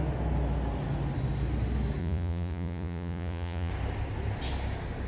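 Low, steady engine rumble of a motor vehicle, louder in the first second or two, with one short sharp hiss about four and a half seconds in.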